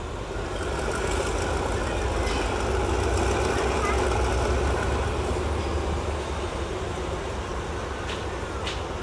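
Diesel-electric locomotive engine running with a deep, steady rumble that swells and then eases off, with a few sharp clicks near the end.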